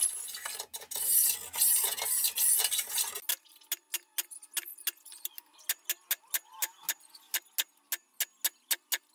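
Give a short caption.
Angle grinder cutting a steel plate.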